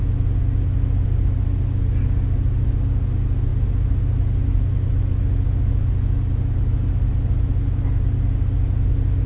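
Steady low hum with a faint hiss, unchanging throughout: room background noise.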